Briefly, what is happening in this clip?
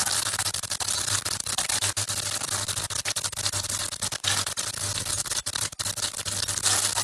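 Meatballs sizzling and crackling in hot oil in a frying pan, with frequent sharp clicks as a metal spoon lifts them out against the pan.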